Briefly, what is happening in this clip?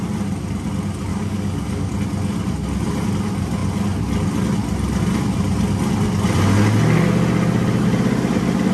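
Twin-turbo 427-cubic-inch LS V8 running on a hub dyno.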